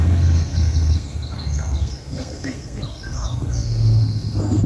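High, thin bird chirps, a run of short notes at shifting pitches, over a low steady rumble.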